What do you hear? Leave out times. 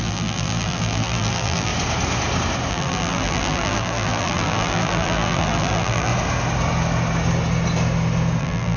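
Combine harvester running while cutting wheat: a steady engine drone under a noisy hum of machinery, growing louder as it comes closer.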